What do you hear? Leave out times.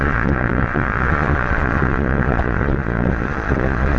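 Renault Mégane RS 250 Cup's turbocharged four-cylinder engine driven hard on track, its note rising and falling in steps through the gears, over a heavy rush of wind and road noise.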